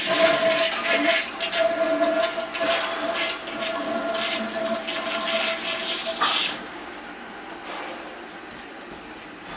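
Toilet flushing: a loud rush of water with a steady tone running through it, cutting off suddenly about six and a half seconds in.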